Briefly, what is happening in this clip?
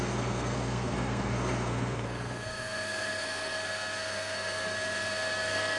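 Race-broadcast field sound: a low engine hum and rushing noise from the camera motorbike following the bunch.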